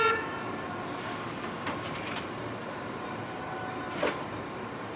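Commuter train's horn giving one short, high toot at the start, then the steady noise of the train rolling slowly through the depot, with a sharp clack a little after four seconds in.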